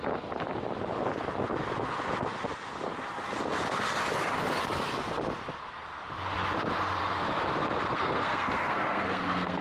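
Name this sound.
car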